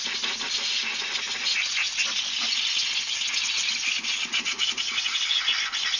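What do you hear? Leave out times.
Compressed-air blow gun hissing loudly in long blasts, blowing gasoline wash out of an automatic transmission case and its valve-body passages to dry them.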